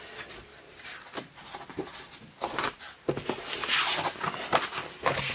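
Handling noise of stencil templates: light rustles and small clicks and knocks, with a louder rustling stretch from about three and a half to five seconds in.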